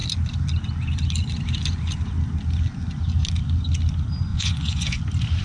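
Hard plastic fishing lures and their treble hooks clicking and ticking as they are handled, a topwater plug being unclipped from the line and a pencil lure clipped on. The clicks are irregular and come many times, over a steady low rumble.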